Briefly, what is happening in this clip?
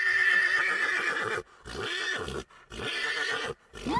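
Horse whinnying: four calls in a row, a long high one, two shorter ones, and a last one with a quavering pitch.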